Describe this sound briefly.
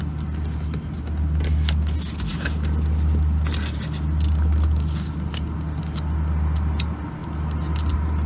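Origami paper being folded and creased by hand: soft crinkles, scratches and small clicks scattered throughout, over a steady low hum that swells and dips.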